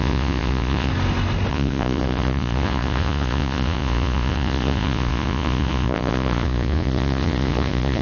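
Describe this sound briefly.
BMW R1250GS boxer-twin engine running steadily.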